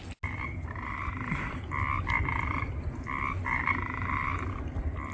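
Frogs croaking at a spring-fed pond: a run of repeated pulsed croaks, each well under a second long, starting about a second in.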